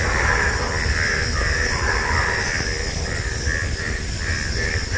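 Crows cawing repeatedly, in a quick run of short calls near the end, over a steady high hiss and a low rumble.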